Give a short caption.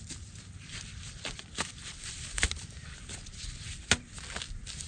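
A metal-bladed digging tool chopping and scraping into hard dry mud: a handful of sharp, irregular knocks.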